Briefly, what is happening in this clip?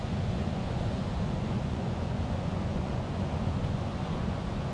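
Steady wash of surf breaking on a beach, with wind buffeting the microphone in a low, gusty rumble.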